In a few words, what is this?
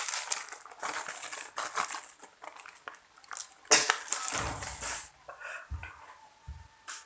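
plastic packet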